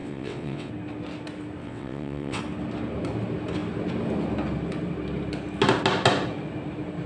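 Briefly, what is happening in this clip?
Metal spatulas chopping and scraping ice cream mixture on the steel cold plate of a rolled ice cream machine, over a steady hum.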